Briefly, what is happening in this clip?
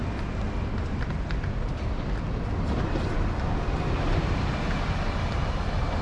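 City street traffic with double-decker buses passing close by: a steady low rumble of engines and tyres under general street bustle.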